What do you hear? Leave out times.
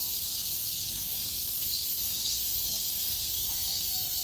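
Chorus of many cicadas singing together: a dense, steady high-pitched buzz with a fine pulsing texture.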